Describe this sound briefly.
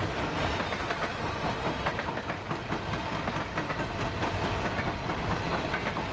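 Freight cars of a passing train, covered hoppers and tank cars, rolling by: a steady rumble and clatter of wheels on the rails, with no break.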